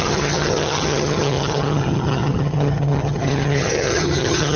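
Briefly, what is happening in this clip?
Dirt late model race cars' V8 engines racing around the track, loud and continuous, with several engines overlapping.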